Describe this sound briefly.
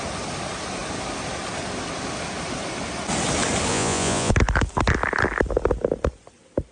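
Steady rush of a small waterfall cascading down a rock face.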